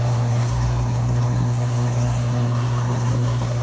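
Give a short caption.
A steady, low engine-like drone, like a heavy machine idling.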